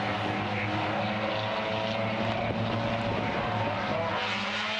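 A pack of four-cylinder Honda Civic stock cars racing on a paved oval, engines running hard at high revs in a steady mixed drone, with one engine's pitch rising near the end as a car accelerates.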